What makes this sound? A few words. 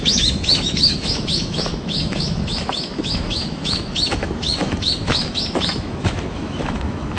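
bird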